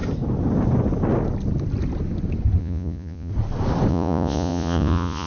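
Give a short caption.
Wind rumbling on the microphone over water sloshing and knocks against a small boat as a pike is landed in a landing net and lifted aboard.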